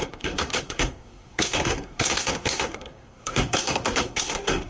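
Rooy portable typewriter being typed on, keys striking the hard, narrow platen in three quick runs of keystrokes separated by short pauses.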